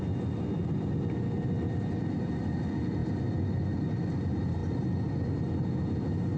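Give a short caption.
Steady jet noise of an Airbus A321-211 in flight: a dense, even rumble of its engines and airflow.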